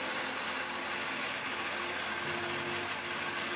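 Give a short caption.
Electric countertop blender running steadily, its blades churning a fruit drink in the jar.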